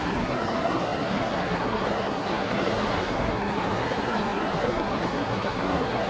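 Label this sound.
river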